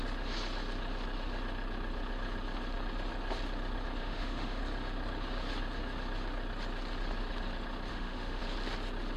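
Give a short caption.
Vehicle engine running steadily at low revs, a constant hum with no change in pace.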